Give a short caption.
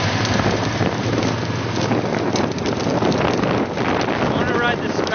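Utility vehicle's engine running steadily as it drives along a gravel road, with tyre and wind noise on the microphone.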